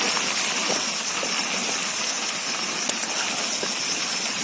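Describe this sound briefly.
Mountain bike rolling fast down a dirt forest trail: a steady rush of tyre and riding noise on the bike-mounted camera.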